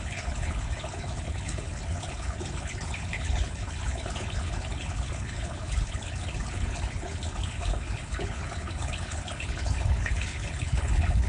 Sound effects > Natural elements and explosions
A recording of water in a drain. Very nice burbling sound.